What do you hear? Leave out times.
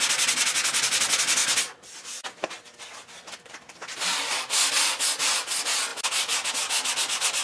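Sandpaper on a hand sanding block rubbing over body filler on a car fender, in quick back-and-forth strokes broken by a few short pauses. It is a light pass with 180-grit paper to smooth out the coarser scratches.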